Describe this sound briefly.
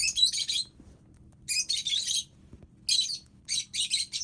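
Rosy-faced lovebird giving short, shrill chirps in quick clusters.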